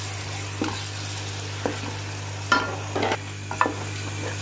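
Wooden spoon stirring a tomato-onion masala frying in oil in a metal pot: a steady sizzle, with the spoon scraping and knocking against the pot now and then and several times a second near the end, over a steady low hum.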